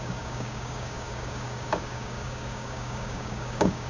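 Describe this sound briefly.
Computer mouse clicking, about ten sharp clicks at irregular intervals, over a steady low hum and hiss.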